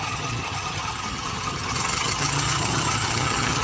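Engine of a small narrow-gauge plantation locomotive running as it moves off and passes close by, growing louder about one and a half seconds in.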